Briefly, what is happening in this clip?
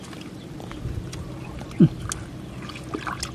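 Hands groping and dabbling in shallow river water among rocks while hunting for clams: small splashes and drips with scattered sharp clicks.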